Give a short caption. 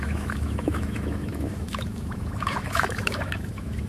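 Hands splashing and sloshing in shallow, muddy pond water while feeling through the mud for fish. The splashes come in short, irregular bursts.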